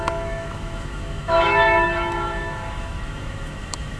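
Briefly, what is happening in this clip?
A bell tolling slowly.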